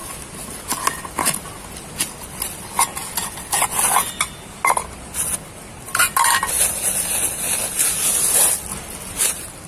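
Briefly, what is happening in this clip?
Metal camping cookware clinking and knocking as a nested pot set is taken out of a mesh stuff sack, in irregular clinks with stretches of rustling of the sack and a plastic bag.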